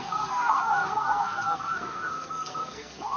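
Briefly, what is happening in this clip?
Zebra doves (perkutut) cooing, many birds at once: overlapping runs of short, repeated coos.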